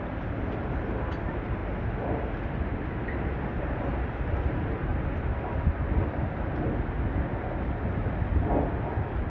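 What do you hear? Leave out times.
Steady city traffic noise with a low rumble, swelling now and then as vehicles pass.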